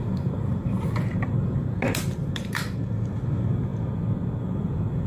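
A few sharp plastic clicks and knocks from a tripod selfie stick and its phone clamp being handled, the loudest about one and a half seconds in, over a steady low hum.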